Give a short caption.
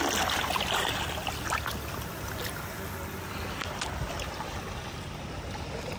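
A small fish caught on a handline splashing and thrashing at the surface of shallow sea water as it is hauled in.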